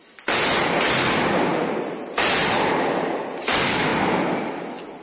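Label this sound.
firecrackers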